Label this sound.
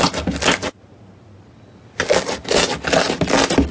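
slime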